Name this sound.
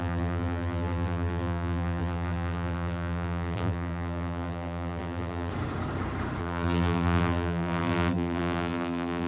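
rail bus engine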